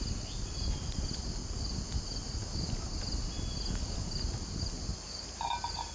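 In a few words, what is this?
insects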